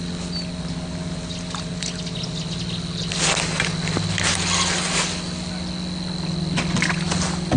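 A boat motor hums steadily, with scattered sharp clicks and knocks about three and a half seconds in and again near the end.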